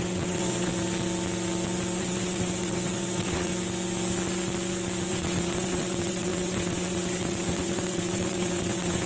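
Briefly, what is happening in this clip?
Backpack brush cutter's 42cc engine running steadily at speed, with an even, humming note over a high hiss.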